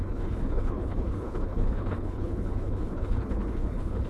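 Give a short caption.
Suzuki Jimny's four-cylinder engine and tyres droning steadily on a gravel road, heard from inside the cab, with occasional sharp ticks.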